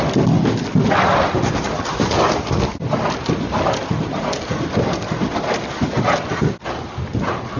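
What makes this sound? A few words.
horse hooves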